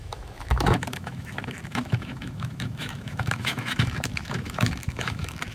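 Clear plastic blister packaging and a plastic parts bag being handled and opened, crinkling and crackling irregularly, with two sharp plastic snaps near the end.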